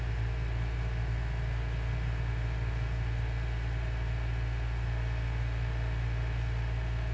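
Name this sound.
hum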